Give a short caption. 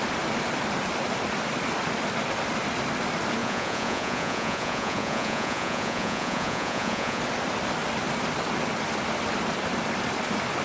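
Twin small waterfalls splashing over rocks into a shallow stream pool: a steady, unbroken rush of falling water.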